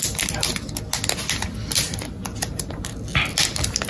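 Foil wrapper of a Pokémon booster pack crinkling and tearing as it is handled and opened: a quick run of sharp crackles over the first two seconds, then sparser crackles with one louder one near the end.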